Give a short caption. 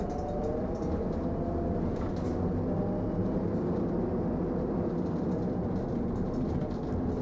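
Optare Solo midibus heard from inside the saloon while under way: steady engine and road noise with short rattles from the body.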